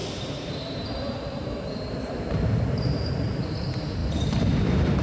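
Basketball game on a hardwood court in a large, echoing hall: the ball bouncing, sneakers squeaking in short high chirps, and the thuds and shuffle of players running, growing louder in the second half.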